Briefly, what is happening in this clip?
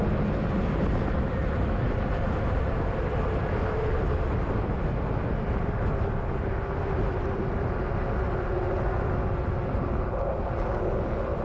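Yamaha XMAX scooter's single-cylinder engine running under way, under heavy wind and road noise.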